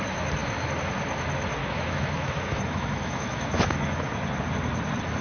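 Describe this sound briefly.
Crickets chirping in a steady, high, fast-pulsing trill.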